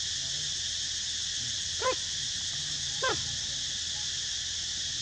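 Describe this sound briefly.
Steady high drone of insects.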